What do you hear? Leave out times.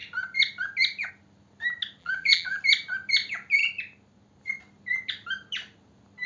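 Male cockatiel singing.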